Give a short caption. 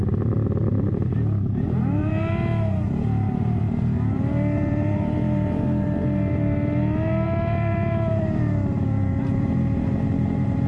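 Motorcycle engines running at speed over a steady low drone.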